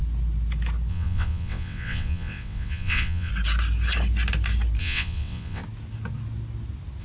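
Pages of a small softcover art book turned by hand: paper rustling with a cluster of crisp clicks and snaps, busiest between about two and five seconds in. A low steady hum runs underneath.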